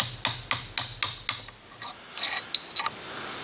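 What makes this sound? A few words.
hammer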